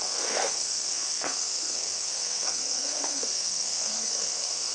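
Steady, high-pitched chorus of insects, with a few faint, short taps over it.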